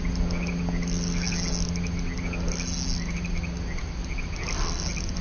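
Night insects chirping: high, rapidly pulsed trills that come back about every second and a half, with lighter, lower chirps between them. A steady low hum runs underneath.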